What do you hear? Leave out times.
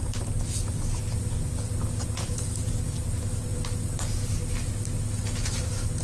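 Irregular sharp clicks and crinkles from fingers picking at a surprise egg's wrapping while it is worked open, over a steady low background hum.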